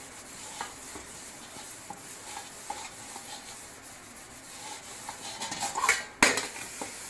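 Sponge scrubbing a brass plate with a steady soft rubbing and faint ticks. A sharp knock about six seconds in, and another near the end.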